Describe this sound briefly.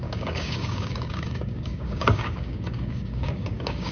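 Scissors cutting through paper.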